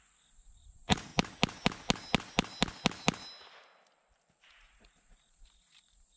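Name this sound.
pistol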